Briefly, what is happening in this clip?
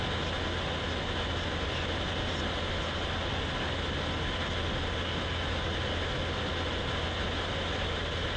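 A motor running steadily with a low hum, a faint constant whine and a rushing noise, unchanging throughout.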